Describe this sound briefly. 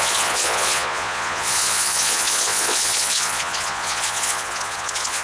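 Dry leaf litter and twigs on a forest floor rustling and crackling under footsteps and handling, in irregular bursts separated by quieter stretches.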